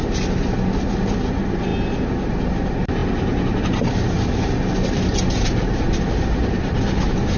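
Tata Altroz's engine running and rolling slowly, heard from inside the cabin: a steady low rumble with a few faint clicks.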